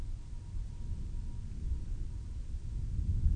moving away thunderstorm ... xlr SASS on tripod to Zoom H6 ... dogs ... ducks ... voices in the background ...